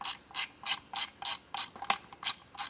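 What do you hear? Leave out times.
Hand ratchet clicking as it drives in the screws that hold a convertible top's front trim strip.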